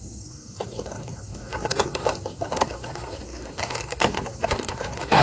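Hard plastic clicks and knocks from a toy fire truck being handled as its side panel is worked open, a string of sharp clicks with the loudest knock near the end.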